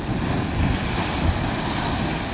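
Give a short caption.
Geyser erupting: a steady rush of spraying water and steam, with wind buffeting the microphone.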